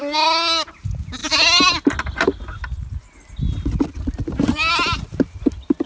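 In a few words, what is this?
lamb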